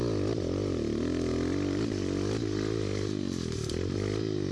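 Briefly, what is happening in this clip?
Small pit bike's single-cylinder engine being ridden hard around a tight dirt track, its pitch rising and falling over and over as the throttle is opened and closed through the turns, heard from on the bike itself.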